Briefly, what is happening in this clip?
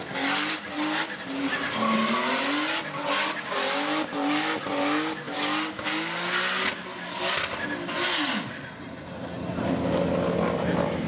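Nissan R32 Skyline with an RB25DET turbocharged straight-six revving hard while drifting in circles, its pitch climbing and dropping over and over, with the rear tyres squealing as they spin and smoke.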